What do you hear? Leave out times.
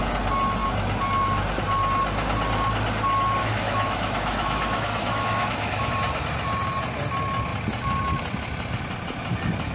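The 1999 International 4700's DT466 7.6-litre straight-six turbo diesel running.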